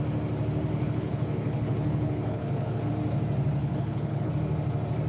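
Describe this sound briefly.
Tractor diesel engine running steadily under load while pulling a four-furrow plough.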